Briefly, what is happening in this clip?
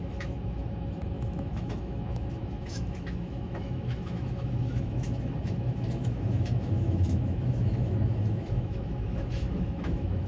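Odakyu Romance Car limited express running, heard inside the front observation car as it pulls out of a station.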